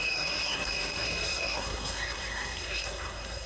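Off-road SUV crawling slowly over a muddy forest track: a low engine rumble runs under a high, steady squeal that stops about one and a half seconds in, followed by two short squeaks.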